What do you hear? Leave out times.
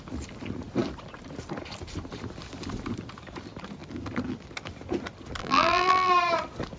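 Zwartbles lambs bleating at bottle-feeding time.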